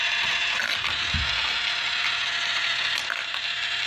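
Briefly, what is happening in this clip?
Mini marble machine running: a steady rattling whir of small metal marbles circling the plastic dishes and riding the lift wheel, with a few sharp clicks as marbles drop and strike.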